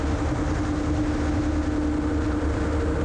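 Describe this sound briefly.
Amphibious gyroplane's engine and propeller running steadily in level flight: a loud, even drone with a steady hum over a low rumble.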